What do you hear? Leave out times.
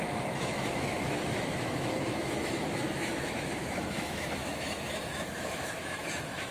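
Indian Railways WDM3D ALCO diesel locomotive's engine chugging as it slowly accelerates an empty freight train, growing louder as it approaches.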